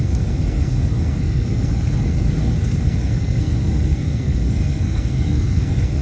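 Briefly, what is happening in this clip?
Passenger airliner's cabin noise during final approach, heard from a window seat: a steady, loud low rumble.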